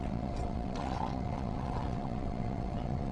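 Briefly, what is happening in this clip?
Steady low hum in a parked car's cabin.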